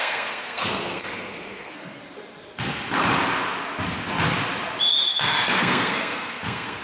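A volleyball being struck about five times during a rally, each hit echoing around a large sports hall. Short high squeaks of shoes on the court floor come in between the hits.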